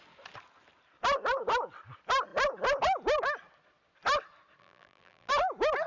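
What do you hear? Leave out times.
Bear dog baying close to the microphone.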